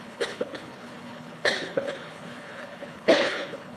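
A person coughing a few times, short and sudden, the loudest cough a little over three seconds in.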